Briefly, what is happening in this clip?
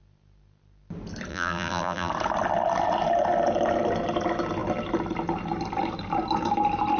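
Syrup poured from a small glass bottle into a tall drinking glass.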